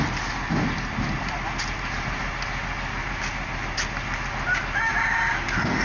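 A rooster crows once near the end, over a steady low hum and a few dull thumps.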